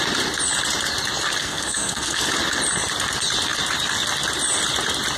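Bicycle rolling over a dirt track: tyre crunch with a stream of small rapid clicks. Short high bird chirps come every second or so in the background.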